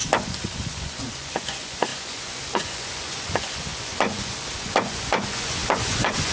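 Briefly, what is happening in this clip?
Knife blade chopping spring onions on a round wooden chopping block.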